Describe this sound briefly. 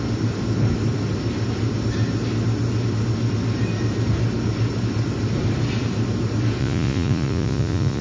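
Steady low machine hum of welding-shop equipment, with scattered sharp metallic clicks and taps at irregular intervals as the submerged arc welding setup is adjusted by hand.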